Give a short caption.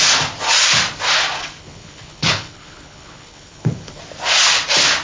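A paintbrush rubbing in short, scratchy strokes.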